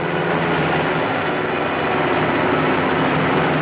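Bell UH-1 'Huey' helicopter in flight: a steady drone of turbine and rotor that grows slightly louder.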